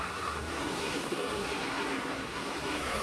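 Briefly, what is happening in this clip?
Red diesel multiple-unit train passing at speed over a level crossing.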